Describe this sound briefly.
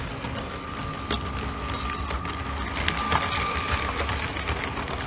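LEGO Powered Up cargo train's small electric motor running steadily with a faint whine as the train circles on plastic track, with a few scattered clicks.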